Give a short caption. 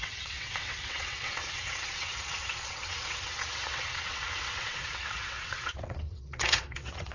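Food frying in a pan.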